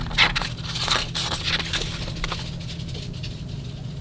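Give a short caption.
Pages of a thick hardcover photobook being turned by hand.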